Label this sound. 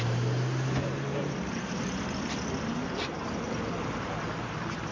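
traffic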